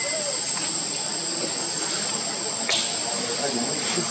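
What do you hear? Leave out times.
Insects droning steadily on one high thin note, with a few sharp clicks over it.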